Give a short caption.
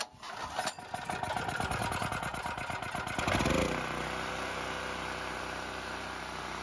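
Firman 4550/3650-watt portable generator's single-cylinder engine being pull-started with the recoil starter.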